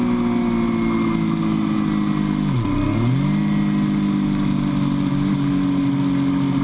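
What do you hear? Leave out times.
MV Agusta F3 800's three-cylinder engine running hard on a race track, heard from on the bike, its pitch slowly rising and falling through the corners.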